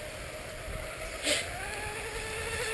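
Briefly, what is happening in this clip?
Distant radio-controlled rigger racing boat running at speed.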